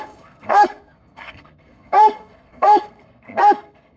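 A hound dog barking upward, five short pitched barks, each rising and falling in pitch, in a pair and then a run of three after a pause of about a second.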